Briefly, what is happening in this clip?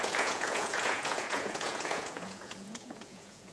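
Audience applauding a speaker who has just been introduced.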